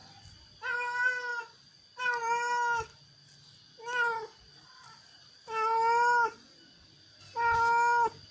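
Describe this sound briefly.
Mother cat meowing over and over, calling for her kittens.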